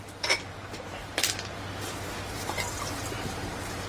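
Handling noise from a brake rotor and hub assembly and its tools: two sharp metal clicks in the first second and a half, then softer ticks and rustling as the rotor is lifted and turned over. A low steady hum runs underneath.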